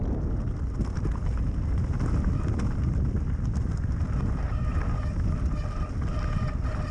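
Wind buffeting the microphone in a steady rush during a fast downhill run. About four and a half seconds in, a faint high steady whine joins it.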